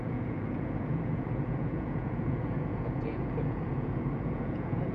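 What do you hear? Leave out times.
Steady rumble of a moving vehicle.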